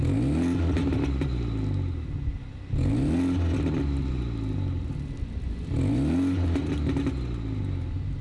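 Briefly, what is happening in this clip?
BMW G20 320i's B48 2.0-litre turbocharged four-cylinder breathing through a catless Fi valved exhaust, revved in repeated blips that each rise sharply and fall back.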